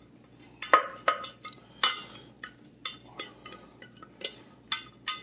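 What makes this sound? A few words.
ladle and pot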